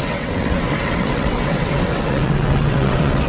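Steady engine drone and tyre-and-wind road noise inside a car travelling at highway speed, growing slightly louder a little past halfway.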